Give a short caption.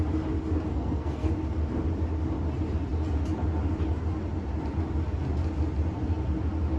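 Steady, loud rumble inside an MTR M-train passenger car while the train is running: wheel-on-rail and running-gear noise, with a faint steady high tone above it.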